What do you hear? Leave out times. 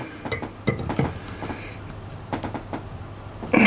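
Knipex 160 mm diagonal cutters straining on a hardened steel drywall screw: a few sharp metallic clicks as the jaws bite.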